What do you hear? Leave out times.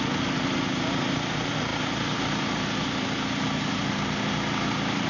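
Small gas engine of a Norwood Frontier OS-27 manual bandsaw mill running under load as its band blade cuts lengthwise through a log: a loud, steady engine drone with saw noise.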